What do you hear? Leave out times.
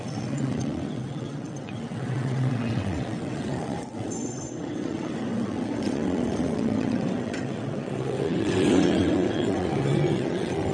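Royal Enfield Bullet Electra's single-cylinder engine running with the rear wheel turning, and the slack drive chain rubbing against the rear brake rod as it runs: the noise that shows the chain is too loose.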